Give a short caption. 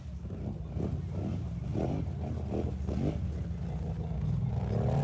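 ATV engine revving hard in deep mud, its pitch rising and falling again and again as the spinning tyres churn the quad through the bog.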